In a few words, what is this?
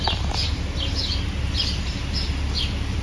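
train horn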